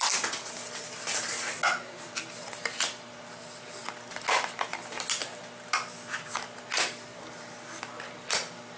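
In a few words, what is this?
trading cards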